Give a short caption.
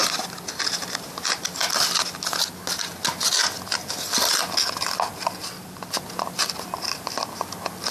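Thin plastic bottle crinkling and clicking in irregular bursts as it is handled and squeezed while soft modelling-clay patches are pressed onto it.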